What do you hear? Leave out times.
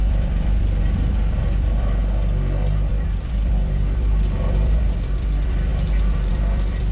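Cat 289D3 compact track loader's diesel engine running steadily under work, with mechanical clatter and rattling over the engine hum.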